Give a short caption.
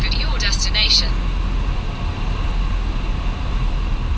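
Low, steady road and engine rumble heard inside the cabin of a moving car.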